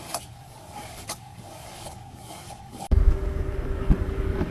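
A knife slicing through kinetic sand: soft, gritty cutting noise with a couple of sharper ticks. About three seconds in it gives way abruptly to a louder, steady low background hum with a held tone.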